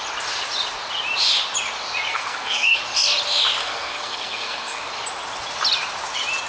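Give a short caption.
Many birds chirping and calling in short, quick notes, some falling in pitch, over a steady outdoor hiss.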